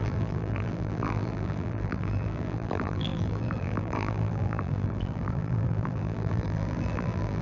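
A few sharp pops of tennis balls bouncing on a hard court and striking rackets, the loudest about four seconds in, over steady low background noise.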